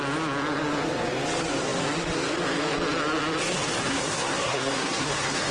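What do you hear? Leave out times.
Two-stroke motocross bikes racing, several engines revving up and down over one another as the riders work the throttle.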